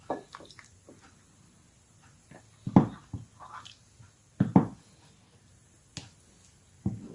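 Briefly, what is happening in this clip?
Red plastic ladle scooping thick lamb stew from a cooking pot and tipping it into a bowl: a few short knocks and scrapes against the pot, with wet plops of stew.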